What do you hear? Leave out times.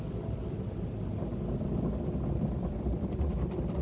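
Conveyor car wash machinery running as a steady rumble, heard from inside the car.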